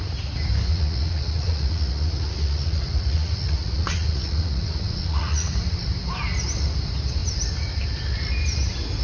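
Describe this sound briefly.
Forest ambience: a steady high-pitched drone of insects, with many short bird chirps scattered through it over a low rumble.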